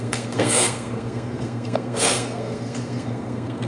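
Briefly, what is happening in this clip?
Long-reach butane utility lighter being worked to light birthday candles.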